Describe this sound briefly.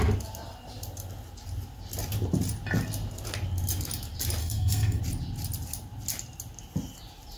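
Soft clicks and taps of hands working a peeled bottle gourd on a wooden chopping board as its seeds are scooped out.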